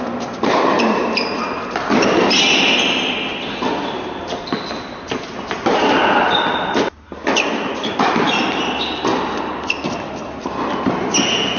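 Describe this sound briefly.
Tennis rally in a large indoor hall: racket strikes and ball bounces echoing, with short high squeaks in between.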